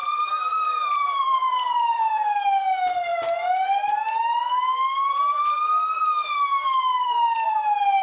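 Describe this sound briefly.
Emergency-vehicle siren in a slow wail.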